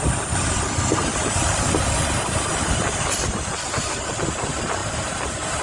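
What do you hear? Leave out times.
Car engine idling with a vacuum leak at an open brake booster hose.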